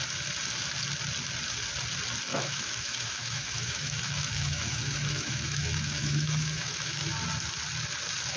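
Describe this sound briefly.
Sliced bell peppers, tomatoes and onions sizzling in oil in a frying pan, stirred and scraped with a wooden spatula.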